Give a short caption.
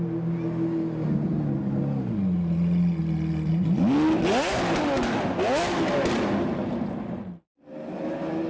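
Lamborghini Aventador V12 running at low revs.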